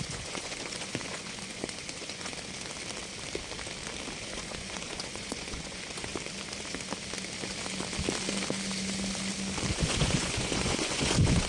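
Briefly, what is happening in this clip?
Steady rain falling on a surface, a constant hiss dotted with single drop ticks.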